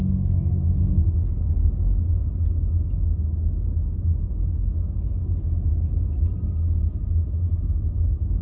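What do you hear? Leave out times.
Steady low rumble of a car's road and engine noise, heard from inside the moving car's cabin.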